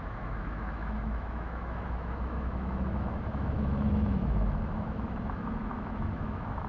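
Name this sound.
car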